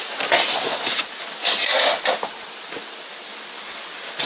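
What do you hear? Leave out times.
Folded paper origami pieces being handled and moved on a tabletop: irregular crinkling and light taps in two spells.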